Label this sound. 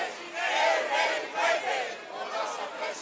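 crowd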